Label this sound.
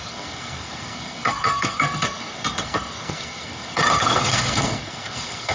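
tapping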